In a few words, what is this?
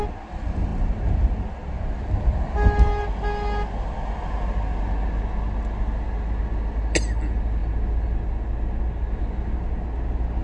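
vehicle horn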